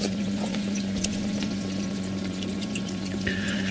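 Reverse-osmosis top-off water pouring into a reef aquarium sump through an automatic top-off's open solenoid valve, a steady splashing flow over a constant low hum.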